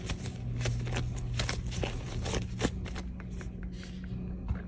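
Disposable plastic gloves rustling and crinkling as hands pinch and twist dough closed around a meat filling to shape a steamed dumpling. The crisp little rustles come thick and fast for about three seconds, then thin out to scattered clicks.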